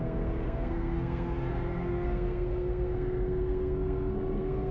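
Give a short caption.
Race car engine heard from inside the cockpit, held at high revs on a long full-throttle run with its pitch slowly climbing, over a constant rush of road and wind noise.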